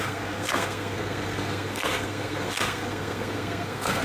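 Chef's knife slicing spring onion on a wooden cutting board: five separate strokes, each a sharp tap of the blade on the board, unevenly spaced from about half a second to over a second apart.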